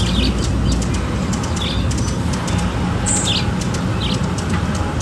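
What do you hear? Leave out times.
Hummingbirds at nectar feeders chirping: many quick high chips.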